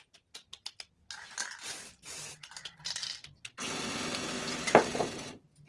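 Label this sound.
spray can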